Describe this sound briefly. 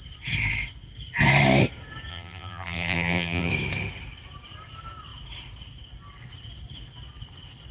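Crickets chirping in a steady regular pulse, with scattered rustles and knocks over it.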